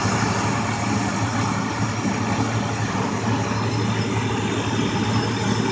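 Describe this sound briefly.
The refrigeration deck of a Crane National Vendors Focus 32 snack vending machine running.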